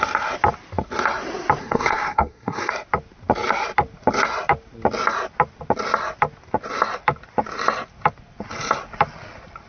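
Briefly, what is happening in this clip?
Repeated rasping strokes, each starting with a sharp click.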